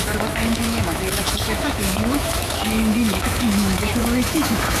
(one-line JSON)
{"title": "Neringos sav., Lithuania - Wooden Swing", "date": "2016-07-27 17:43:00", "description": "Recordist: Saso Puckovski. The screeching of a wooden swing in use. Bird sounds and tourists can be heard. Recorded with ZOOM H2N Handy Recorder.", "latitude": "55.30", "longitude": "21.00", "altitude": "4", "timezone": "Europe/Vilnius"}